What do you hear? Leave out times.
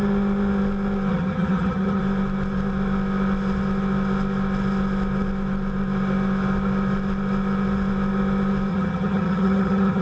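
Motorcycle engine running at a steady road cruise.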